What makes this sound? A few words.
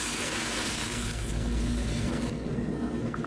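frying pan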